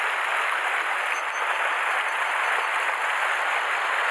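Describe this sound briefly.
Rushing river water: a steady, even hiss of current running over a riffle.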